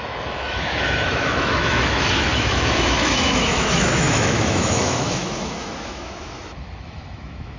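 Twin-engine narrow-body jet airliner on final approach with its landing gear down, passing low overhead. The engine noise swells to a peak about three and a half seconds in, with a faint steady whine, then falls in pitch and fades as it passes.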